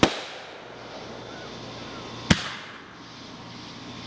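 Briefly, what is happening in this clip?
Aerial fireworks bursting.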